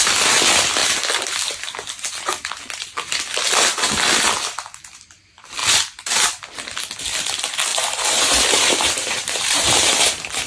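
Small plastic bags of diamond-painting drills crinkling as they are handled, in uneven bursts with a short lull about four and a half seconds in.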